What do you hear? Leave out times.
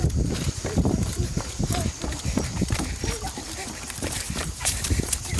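Irregular knocking and clattering on wooden boardwalk planks.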